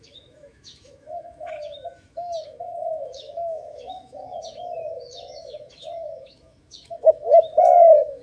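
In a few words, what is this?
dove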